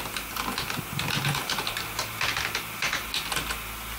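Typing on a computer keyboard: faint, irregular key clicks as a word is typed out.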